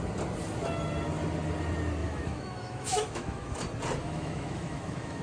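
Mack LEU garbage truck's engine running steadily, with a few sharp metallic clanks a little after two and a half and three and a half seconds in.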